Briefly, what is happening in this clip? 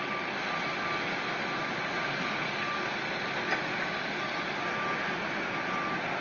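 A construction vehicle's reversing alarm beeping at one pitch in an even, unbroken rhythm, over a steady hum of engines and city noise.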